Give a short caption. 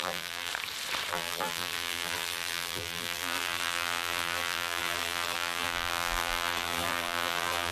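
Bacon, garlic and vegetables sizzling in a foil-lined pan, a steady frying hiss.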